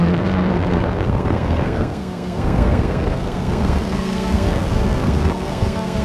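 Drone's electric motors and propellers whirring, picked up by its on-board camera, with wind buffeting the microphone. The hum shifts in pitch and dips briefly about two and a half seconds in.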